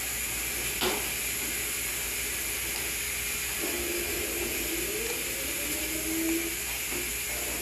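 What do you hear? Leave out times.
Steady hiss.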